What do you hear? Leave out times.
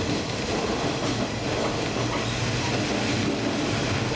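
Diesel train running steadily along the track: a continuous rumble of the engine and wheels on the rails, with occasional clacks over rail joints.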